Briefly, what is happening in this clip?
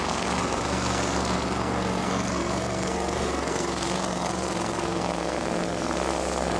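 Heavy diesel truck engine pulling under load.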